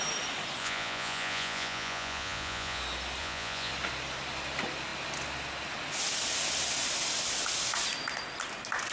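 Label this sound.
applause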